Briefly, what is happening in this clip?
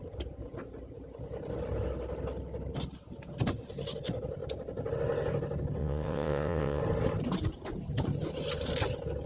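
BMW X5 xDrive35d's six-cylinder turbodiesel running under load, heard from inside the cabin as the SUV pushes uphill through deep snow. Frequent sharp crunches and knocks come from the tyres and body working through the snow.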